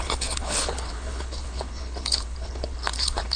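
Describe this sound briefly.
Close-up eating sounds: wet chewing, lip smacks and clicks as mouthfuls of rice and braised velvet antler mushrooms are eaten. A steady low hum runs underneath.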